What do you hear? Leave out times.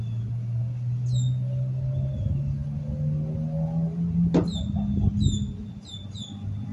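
Small songbirds chirping.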